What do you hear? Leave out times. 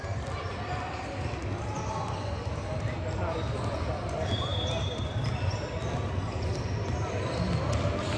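Busy gymnasium: a murmur of many voices with basketballs bouncing on a hardwood court.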